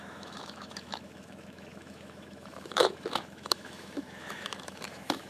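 Fishing tackle being handled in a boat: from about two and a half seconds in, several short, sharp clicks and knocks over a steady background hiss.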